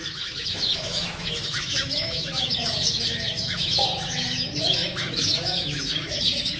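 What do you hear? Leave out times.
A flock of sparrows chirping continuously, many short overlapping chirps from different birds at once.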